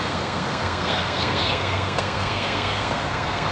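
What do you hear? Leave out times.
Small birds chirping in short, scattered calls over a steady outdoor background hiss.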